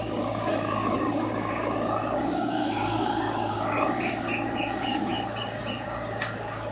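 Diesel engines of a JCB 3DX backhoe loader and a Sonalika tractor running steadily, with a constant low hum. About four seconds in comes a quick run of about eight high-pitched pulses, roughly four a second, then a single click.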